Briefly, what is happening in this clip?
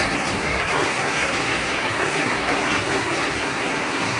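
Hailstorm: heavy rain and hail pouring down onto leaves and ground, a loud steady rush.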